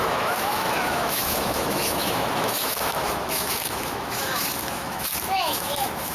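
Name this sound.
child voice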